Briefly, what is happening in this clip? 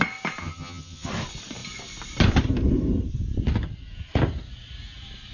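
Compressed air from a shop compressor hissing steadily through a clip-on chuck into a skid steer tire and escaping past the unseated bead, which fails to seat.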